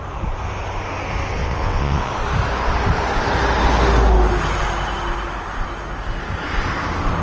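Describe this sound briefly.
An engine passes by.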